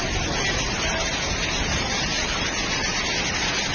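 Torrential rain pouring down steadily on a flooded street, a dense hiss of rain and running floodwater that rasps on the phone's microphone.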